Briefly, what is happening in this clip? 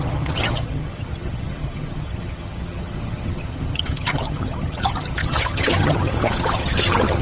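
Kayak paddle strokes dipping and splashing in the water, with water sloshing and gurgling along the hull.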